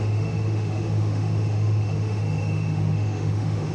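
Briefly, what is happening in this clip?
Airliner's jet engines running with a steady high whine over noise, alongside the low hum of a pushback tug's engine during pushback.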